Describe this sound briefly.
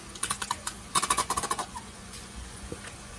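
Squeeze bottle of ketchup spluttering as ketchup and air are forced out of the nozzle.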